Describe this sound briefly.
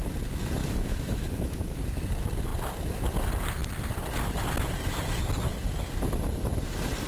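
Wind buffeting the microphone of a camera carried by a skier going downhill, a loud, steady low rumble. Now and then there is a brief scrape of skis carving on hard-packed, tracked snow.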